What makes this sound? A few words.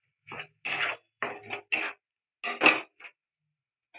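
spatula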